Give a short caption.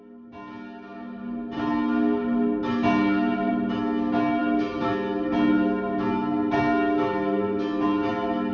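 Church bells ringing, several bells struck one after another at uneven intervals, each strike ringing on under the next.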